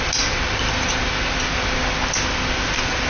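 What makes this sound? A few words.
spoon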